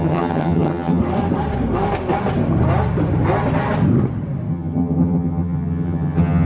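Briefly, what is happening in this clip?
Supercar engines revving hard through loud exhausts: the revs rise and fall again and again, with sharp pops and crackles.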